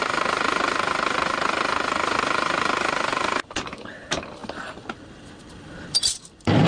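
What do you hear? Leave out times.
Small bench metal shaper running: a steady motor hum under a continuous mechanical clatter from its ram and drive.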